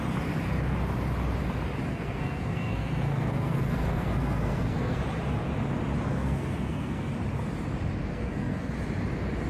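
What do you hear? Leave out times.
Road traffic.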